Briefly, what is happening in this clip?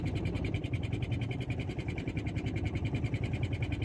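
Fishing boat's engine running steadily at an even pace, with a fast, regular beat.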